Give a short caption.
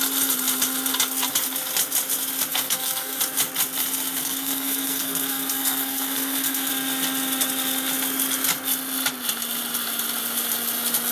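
Sujata mixer grinder running at full speed, grinding whole dried turmeric roots in its steel jar.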